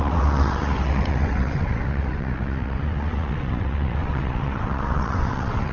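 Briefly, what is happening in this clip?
Outdoor road traffic.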